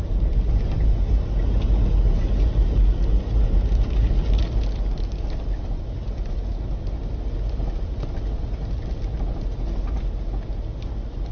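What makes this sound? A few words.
vehicle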